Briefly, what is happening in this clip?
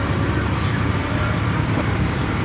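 2003 Ford Escape's engine idling steadily, a low even rumble heard from inside the cabin.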